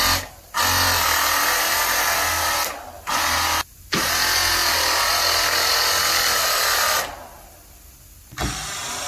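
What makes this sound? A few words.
electric motor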